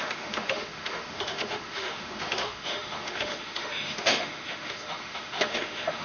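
Bang & Olufsen Beosound 9000 CD changer's disc carriage travelling along the row of discs, with rapid mechanical ticking and clicks, a louder click about three and a half seconds in and another near the end.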